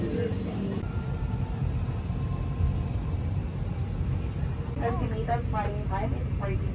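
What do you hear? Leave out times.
Airliner boarding ambience: a steady low rumble of aircraft and ventilation noise in the jet bridge and cabin.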